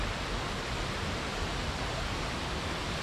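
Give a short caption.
Steady rush of water flowing over the rocks of a forest stream.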